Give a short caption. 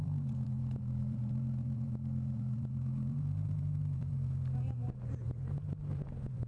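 BMW M6's V10 through an Eisenmann aftermarket exhaust, running low and steady near idle, its pitch rising a little a few times as the car creeps away without being revved.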